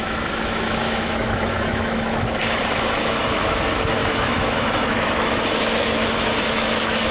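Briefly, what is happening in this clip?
Electric subway train running on the line.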